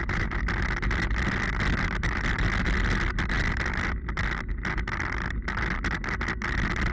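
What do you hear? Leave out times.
Scott Genius mountain bike rolling over a muddy dirt-and-gravel track, picked up by a bike-mounted action camera.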